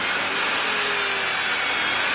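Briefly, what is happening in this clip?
Power drill running a hollow screw extractor into an old bronze screw in a wooden boat plank, cutting round the screw and taking its head off.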